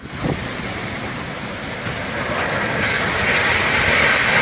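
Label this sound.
wind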